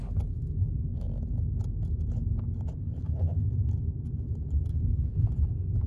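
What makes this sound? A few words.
car interior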